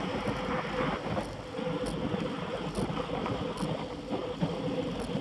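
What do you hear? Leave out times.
Wind rush and tyre noise on rough asphalt from a bicycle moving at speed.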